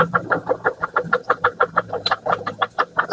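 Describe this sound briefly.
Milling machine table being traversed along its axis.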